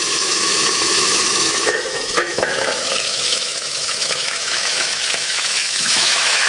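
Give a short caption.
Turmeric-rubbed chitol (clown knifefish) pieces sizzling loudly as they fry in hot oil in a wok covered with a steel plate.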